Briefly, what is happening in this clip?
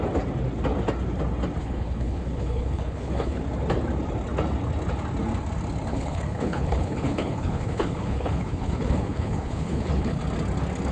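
Steady train noise with the English Electric diesel engine of Class 31 locomotive 31128 running.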